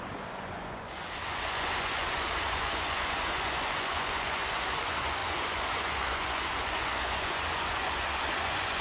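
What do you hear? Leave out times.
Spring-tide water of the River Yeo overtopping the bank and rushing across flooded grass, a steady rush of water.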